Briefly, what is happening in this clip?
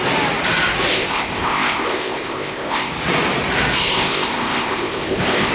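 Automatic sausage weighing and packing line running: a steady mechanical din of grading machines and conveyors.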